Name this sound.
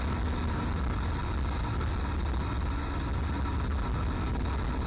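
motorcycle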